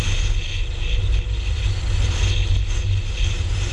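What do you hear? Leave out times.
Car driving along a road, heard through a GoPro mounted low on the outside: a steady, heavy low rumble of wind on the microphone and tyre noise.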